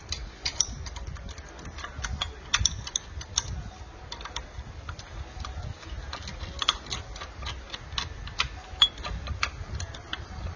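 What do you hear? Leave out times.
Irregular light metallic clicks and clinks of bolts, spacers and an aluminium swing-tensioner bracket being handled and fitted by hand, over a low steady rumble.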